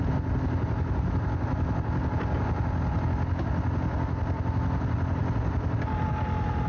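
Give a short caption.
An engine running steadily.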